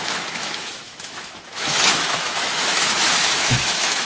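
Crumpled kraft packing paper rustling and crackling as it is pulled out of a cardboard box, growing louder about two seconds in, with a dull bump near the end.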